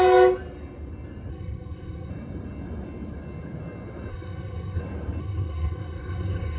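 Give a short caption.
Grade-crossing bells ringing steadily while an approaching Metrolink train sounds its multi-note horn in three blasts: a long one, a brief toot.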